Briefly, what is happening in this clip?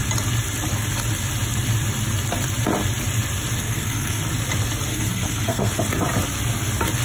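Prawns and squid sizzling in oil in a frying pan while being stirred, with a steady hiss and scattered sharp clicks of a utensil knocking against the pan.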